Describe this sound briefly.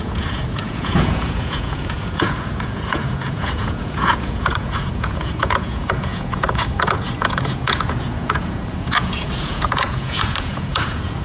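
Scattered small clicks and taps of a hand-held Phillips screwdriver driving screws into the plastic bracket of a battery box, along with the parts being handled.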